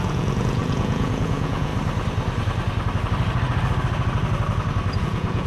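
Motorcycle engine running steadily with an even, rapid pulse, heard from the rider's seat.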